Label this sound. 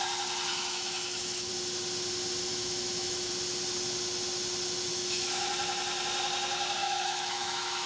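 belt grinder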